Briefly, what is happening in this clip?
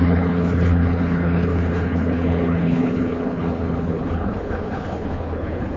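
Helicopter flying overhead.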